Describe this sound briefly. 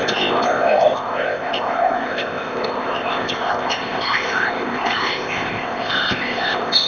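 A basketball being dribbled on a hardwood gym floor, a string of bounces, under the steady chatter and calls of a crowd in a large gym.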